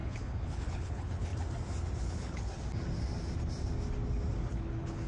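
Steady low rumble of street traffic, with a faint engine hum coming in about halfway through.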